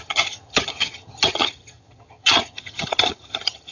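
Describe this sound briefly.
Steel spade blade jabbing into hard, stony soil: about a dozen irregular scraping, clinking strikes as the blade hits stones, a sign of ground that is full of rock.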